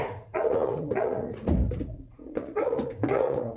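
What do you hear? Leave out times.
Dogs in a shelter kennel barking over one another almost without pause.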